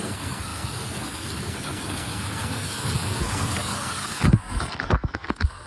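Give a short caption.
Small waterfall rushing and splashing over rocks in a steady noise that grows louder as the phone moves close into the falling water.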